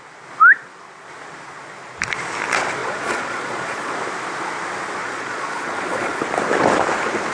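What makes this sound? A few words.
whistling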